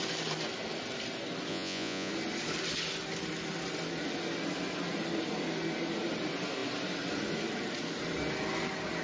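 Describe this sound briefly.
Vacuum cleaner running steadily over a heavily soiled carpet, with a constant crackling crunch as embedded grit and debris are sucked up.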